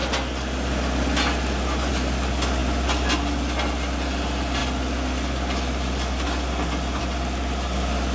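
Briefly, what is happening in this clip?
Single-drum road roller's diesel engine running steadily, a continuous low drone, with a few sharp clicks scattered through.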